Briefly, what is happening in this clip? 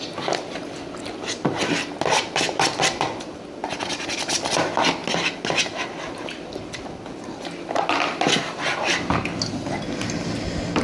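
Utensils scraping and clicking against a paper instant-noodle bowl as noodles are eaten: a run of short, irregular clicks and scratches.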